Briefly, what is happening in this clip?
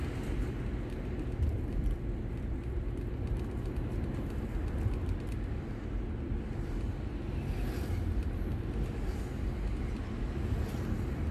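Steady low rumble of a car's engine and tyres on the road, heard from inside the moving car's cabin.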